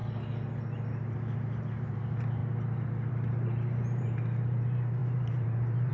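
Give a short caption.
A steady low hum that grows slightly louder, with faint, scattered bird chirps high above it.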